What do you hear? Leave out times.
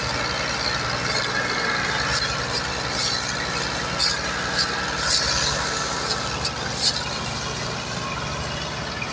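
New Holland tractor's diesel engine running steadily under heavy load, pulling a trolley piled with sugarcane, with scattered sharp crackles over the engine note.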